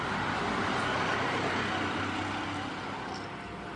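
Road traffic noise: a motor vehicle passing close by, swelling in the first second or two and easing off after about three seconds.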